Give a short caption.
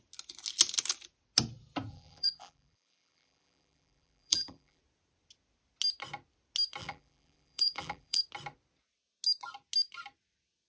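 Buttons on the S3018 Pro CNC's handheld offline controller being pressed to jog the machine by hand.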